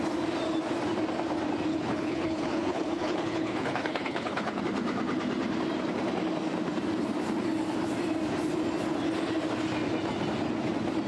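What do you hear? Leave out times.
Double-stack intermodal container train's well cars rolling past: a loud, steady rumble and clatter of steel wheels on the rails.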